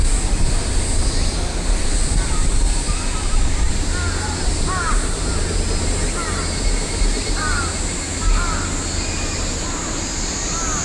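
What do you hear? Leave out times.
Summer outdoor ambience: a steady high-pitched cicada drone that shifts pitch a couple of times.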